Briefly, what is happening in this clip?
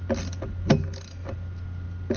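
Steel wrench clinking against the nuts and metal bracket of an antenna mast mount as the 7/16 nuts are tightened: a string of irregular sharp metallic clicks and clanks.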